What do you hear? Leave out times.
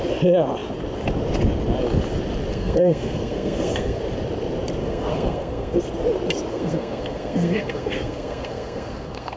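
Wind buffeting the microphone over rushing, churning water.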